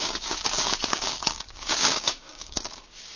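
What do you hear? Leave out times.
Firewood being split and handled with a hatchet on a chopping block.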